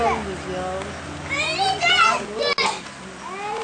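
Children's voices calling and chattering, high-pitched, over a low steady hum, with a brief cut-out in the sound a little under three seconds in.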